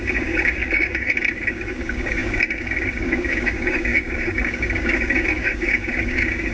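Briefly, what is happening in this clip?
Engine of an off-road vehicle running at a fairly steady pace, heard onboard as it drives along a rough dirt track, with low rumble from the ground and the ride.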